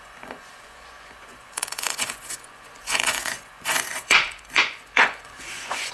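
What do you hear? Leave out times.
Serrano peppers being prepared on a plastic cutting board: a spoon scraping out seeds and a knife cutting.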